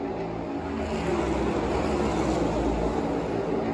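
The V8 engines of a pack of NASCAR Cup Series cars running past the grandstand. They grow louder about a second in, then ease off near the end as the field goes by.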